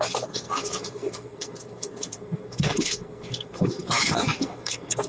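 Trading card packs being handled: faint, irregular light clicks and rustles, busiest about two and a half and four seconds in.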